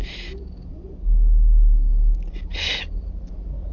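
Cats hissing at each other over food: a short hiss at the start and a louder one about three seconds in. A low rumble on the microphone is the loudest sound, from about one to two seconds in.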